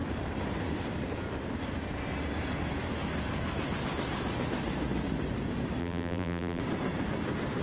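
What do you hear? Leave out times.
Freight train's hopper and gondola cars rolling past close by, steel wheels running on the rails in a steady loud rumble.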